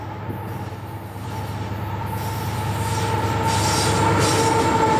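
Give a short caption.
Two GE AC4400CWM diesel-electric locomotives approach and pass under power, getting louder.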